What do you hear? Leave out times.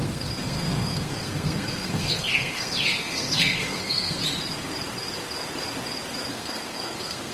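Light rain ambience with a cricket chirping in a steady, even pulse.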